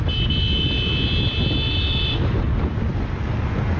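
A vehicle horn sounds once, a high, steady note held for about two seconds, over the continuous low rumble of a motorcycle on the move at road speed, with wind on the microphone.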